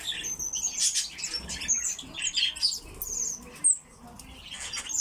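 Captive pine grosbeaks chirping: many short, high call notes in quick succession.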